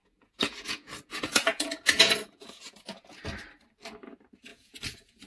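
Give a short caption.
A circle cutter's packaging being opened by hand, with irregular crackling, scraping and snipping sounds that come in short bursts.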